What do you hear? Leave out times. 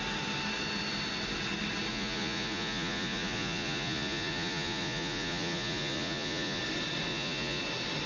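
Aircraft jet turbine running steadily on the ramp: a loud, even rush with several high whining tones.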